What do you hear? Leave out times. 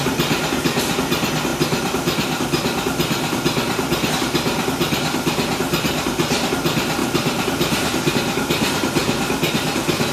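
Goat milking machine running: the vacuum system and pulsators make a steady noise with a rhythmic clicking.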